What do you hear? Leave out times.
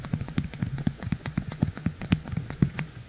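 Fingertips coated with the sticky resin of a Yōkai Kemuri toy being pressed together and pulled apart right at a dummy-head microphone's ear.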